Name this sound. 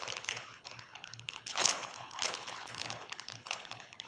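wrapper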